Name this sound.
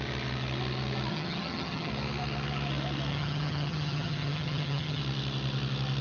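tractor engine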